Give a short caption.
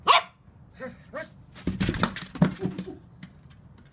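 Toy Manchester Terrier puppy barking.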